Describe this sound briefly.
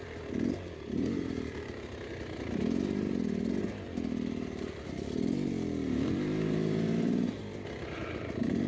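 Dirt bike engine running and revving in repeated short bursts, its pitch rising and falling as the throttle is opened and closed at low speed over rough, brushy ground.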